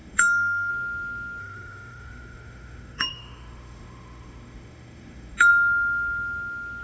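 Glockenspiel (student orchestra bells) bars struck with mallets three times, about two and a half seconds apart, alternating a higher and a lower note. The mallet is dropped and allowed to bounce off so each bar rings on and slowly fades; the second stroke is softer.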